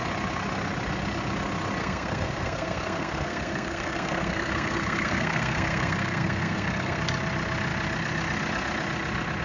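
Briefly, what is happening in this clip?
Claas Axos 340 tractor's four-cylinder Perkins diesel idling steadily.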